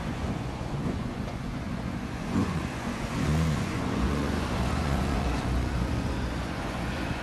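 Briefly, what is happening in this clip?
Sport motorcycles pulling away and riding off, engines running with the revs rising and falling, among them a Honda CBR1000RR Fireblade's inline-four through a Moriwaki aftermarket exhaust. Other road traffic runs underneath.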